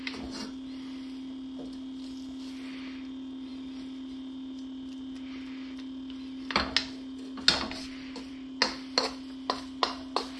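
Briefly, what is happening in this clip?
A spatula knocking and scraping against a wok as scrambled eggs are stirred.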